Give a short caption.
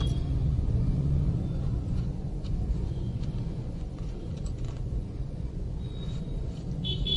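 Steady rumble of passenger train coaches rolling past a level crossing over idling road traffic, with short high-pitched vehicle horn toots.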